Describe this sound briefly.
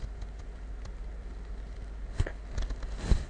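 Small scratches and taps of a thin paintbrush working paint into a coarse fabric bag, irregular and soft.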